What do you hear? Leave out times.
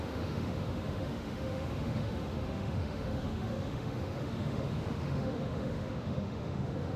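Car-wash dryer blowers pushing air over the car, heard from inside the cabin: a loud, steady rush with a constant humming tone beneath it.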